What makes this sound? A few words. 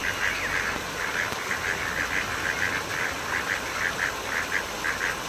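duck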